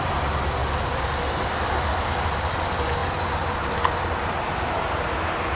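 Insects trilling high and steadily over a steady low rushing noise, with one faint click about three and a half seconds in.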